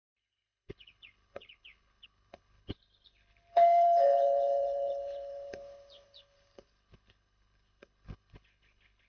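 Electric ding-dong doorbell chime sounding once about three seconds in: a higher note, then a lower one that rings out for about two seconds. Small birds chirp faintly before and after.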